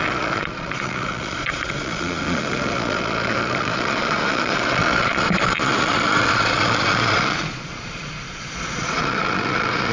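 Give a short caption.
Jet ski engine running hard to pump water up a hose to a flyboard.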